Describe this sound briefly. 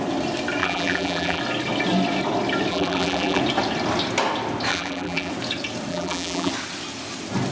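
Food sizzling in a hot pan, a steady hiss with scattered clicks and scrapes of a utensil.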